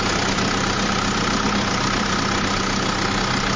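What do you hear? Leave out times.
A tractor-style engine idling steadily, holding the same pitch and level throughout, with no revving.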